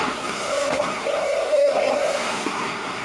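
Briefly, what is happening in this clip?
Southern Railway Schools class 4-4-0 No. 925 Cheltenham, a three-cylinder steam locomotive, pulling away with its train.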